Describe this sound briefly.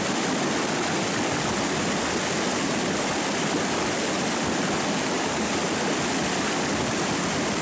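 Steady rush of flowing stream water, even and unbroken.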